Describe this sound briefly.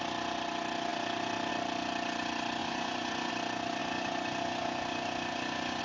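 Portable air compressor running steadily to fill its tank, a loud, even machine drone that holds one pitch throughout.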